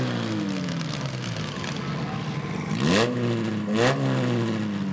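Demolition derby mini-car engines running and revving. The pitch sags over the first two seconds, then jumps sharply twice, about three and four seconds in, each time with a brief harsh burst of noise, and sinks back again.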